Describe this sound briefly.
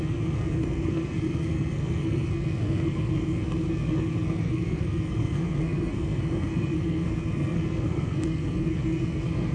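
Jet airliner cabin noise on final approach: a steady drone of the turbofan engines and rushing air, with a constant tone running through it.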